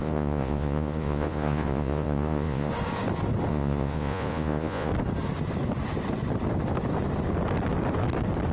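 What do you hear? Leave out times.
Steady, loud wind buffeting the microphone over the rumble of a passenger train running at about 110 km/h, heard from an open coach doorway.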